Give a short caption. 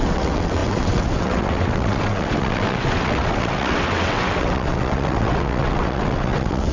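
DJI Phantom 2 quadcopter's electric motors and propellers buzzing steadily in flight, picked up by the camera mounted on the drone, with wind rushing over the microphone.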